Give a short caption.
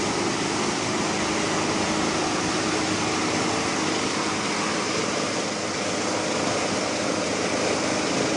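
Plastic crusher (granulator) driven by a 37 kW electric motor, running.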